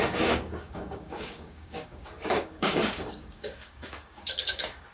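Handling noises: a knock at the start, then a few separate clunks and clatters of things being picked up and set down, with a quick run of light clicks near the end.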